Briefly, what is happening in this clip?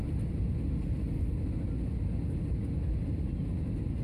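Steady low rumble of an airliner's jet engines and rushing airflow heard inside the passenger cabin, on approach for landing.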